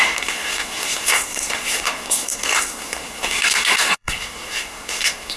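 Baby sucking and gnawing on a small piece of fruit: soft, irregular wet mouth clicks and smacks. The sound cuts out abruptly about three and a half seconds in, and fainter clicks follow.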